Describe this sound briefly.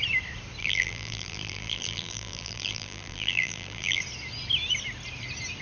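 Many small birds chirping and twittering without a break, over a steady low hum.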